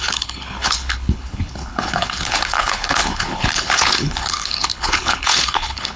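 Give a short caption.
Cardboard toy packaging being handled and pulled apart by hand.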